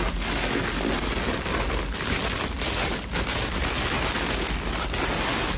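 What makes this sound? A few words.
plastic bag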